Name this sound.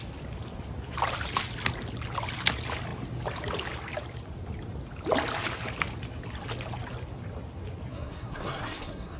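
footsteps in water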